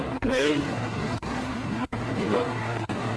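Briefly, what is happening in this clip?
Indistinct voices over a steady low hum. The sound cuts out briefly several times.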